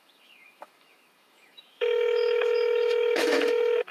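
One two-second telephone ringback tone through a phone's speaker, starting a little over halfway in: the outgoing call is ringing at the far end and has not yet been answered. A sharp click sounds near the end of the ring.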